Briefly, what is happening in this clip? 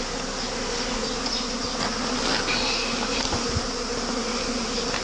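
Honeybees buzzing in a steady hum as they fly in and out of hive entrances. It is the sound of colonies in busy foraging flight, with workers bringing in pollen.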